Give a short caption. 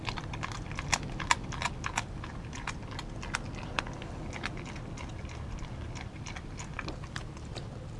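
Pitbull–German shepherd mix dog chewing and crunching raw meat right at the microphone.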